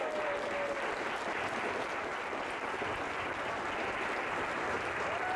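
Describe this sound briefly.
Audience applauding steadily after a speech, a long ovation, with a few brief voices calling out over the clapping.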